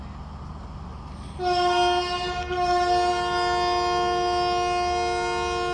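Diesel locomotive horn sounding one long multi-note blast from about one and a half seconds in, with another note joining a second or so later, over a low steady rumble. It is the first whistle, the signal that the train is about to depart.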